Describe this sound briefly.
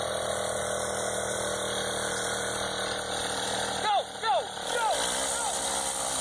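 Paramotor engine and propeller idling steadily.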